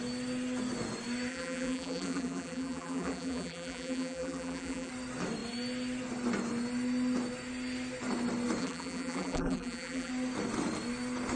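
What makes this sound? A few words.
string trimmer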